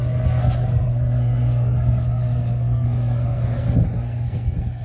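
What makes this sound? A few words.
engine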